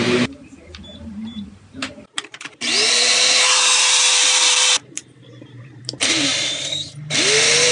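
Electric blender motor switched on three times in short runs, the second one brief: each time its whine rises as it comes up to speed, holds steady and falls away as it is switched off.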